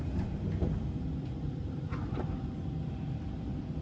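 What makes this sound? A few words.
train door chime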